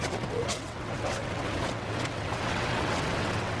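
Steady rushing noise of surf at a pebble shoreline, with scattered sharp clicks and knocks of stones and handling as a caught bluefish is unhooked on the cobbles.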